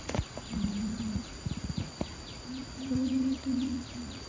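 Outdoor ambience: a faint high chirp repeating about four times a second, with a low hum coming and going in short stretches and a few light knocks.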